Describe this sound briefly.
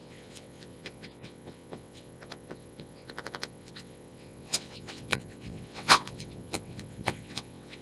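Digging in rocky ground at a fence post's base.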